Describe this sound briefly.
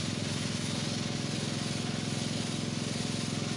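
Air spray gun hissing as it sprays paint, over a motor running steadily with a fast, even pulse.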